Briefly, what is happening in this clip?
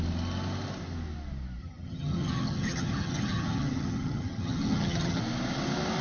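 Opel Frontera A Sport's engine pulling under load over steep rough ground, first at steady revs.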